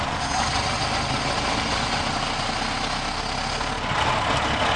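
1930 Ford Model A pickup's four-cylinder flathead engine running on the move, heard inside the cab together with road noise. It is steady and very noisy, with the carburetor open and no air cleaner fitted.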